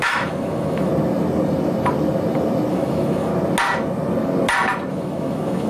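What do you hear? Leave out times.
Hammer blows on a red-hot piece of heavy-wall steel tubing set in a swage block.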